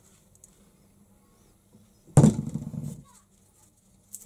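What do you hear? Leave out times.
An old paper-cone loudspeaker being taken apart by hand.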